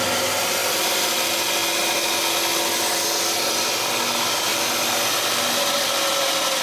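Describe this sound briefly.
Rockwell vertical milling machine running steadily, its motor driving the spindle through a Fenner link belt on stepped pulleys. A smooth, even sound with a few faint steady tones: the link belt, fitted in place of a continuous V-belt, runs the mill smoothly.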